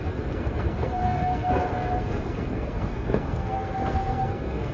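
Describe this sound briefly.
A passenger train's carriages running over the track, heard from aboard.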